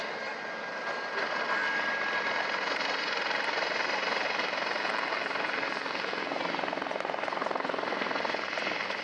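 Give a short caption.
Helicopter flying overhead in a display.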